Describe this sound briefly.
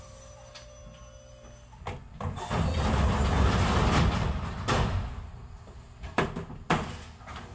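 Train's pneumatic sliding doors at a station stop.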